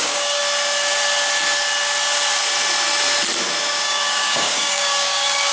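Steady machine drone: an electric motor's even whine over a rushing hiss, running without a break.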